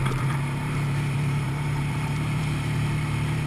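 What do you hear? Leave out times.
Quad bike (ATV) engine running steadily while riding along a dirt track.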